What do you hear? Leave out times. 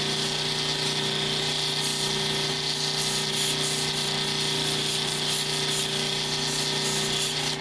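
Flat lap lapidary machine running with a steady motor hum while a labradorite cabochon is held against its spinning 1000-grit soft sanding disc, giving a continuous grinding hiss.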